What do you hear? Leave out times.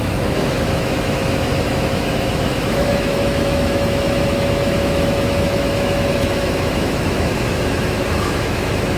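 Scania P hooklift truck's diesel engine running with the hydraulics working the hook arm as it lifts.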